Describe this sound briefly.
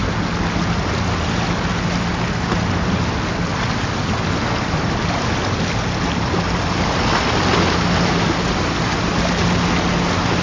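Steady low hum of a large cruise ship's machinery passing close by, over a constant wash of water and wind.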